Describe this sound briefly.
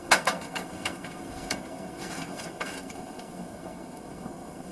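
Steady low rushing of a Weber gas grill's lit burners, with a few sharp clicks of a metal spatula against the griddle plate.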